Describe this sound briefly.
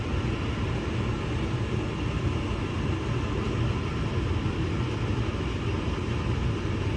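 Biosafety cabinet blower and its airflow running, a steady storm-like rush with a strong low rumble.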